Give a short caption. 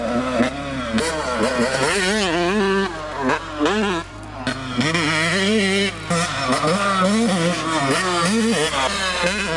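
Yamaha YZ125 two-stroke motocross engine with a Pro Circuit exhaust, ridden hard: the revs rise and fall quickly as the throttle is worked.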